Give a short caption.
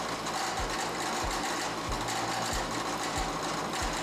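Mill-drill running with an end mill cutting a 45-degree chamfer along the top edge of a metal block: a steady, dense machining noise.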